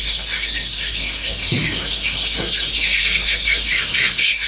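A brood of hundreds of week-old ayam kampung (Indonesian native chicken) chicks peeping all together: a continuous dense chorus of short, high overlapping cheeps.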